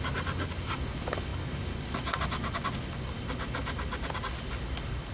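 A scratch-off lottery ticket being scratched with a coin, in quick repeated back-and-forth scrapes, with one sharper click about two seconds in.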